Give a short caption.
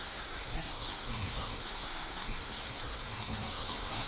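Chorus of insects in the forest giving one steady, shrill, unbroken high drone, with some low rumbling underneath.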